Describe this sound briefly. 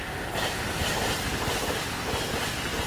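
Level-crossing warning bell ringing steadily.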